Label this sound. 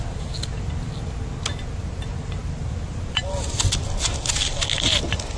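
food preparation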